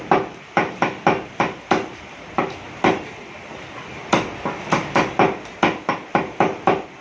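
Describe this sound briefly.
Meat cleaver chopping raw skinless chicken on a thick wooden log chopping block.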